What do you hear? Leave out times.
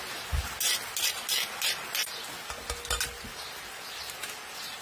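Eggs being cracked against a metal spoon over a glass mixing bowl.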